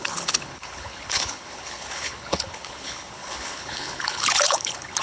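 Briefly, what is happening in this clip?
Water splashing and sloshing in a shallow, pebbly stream, in a few separate splashes.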